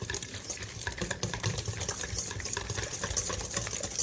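Wire whisk beating flour into hot water in a stainless steel bowl: rapid, steady clicking and rattling of the wires against the metal and through the thin batter.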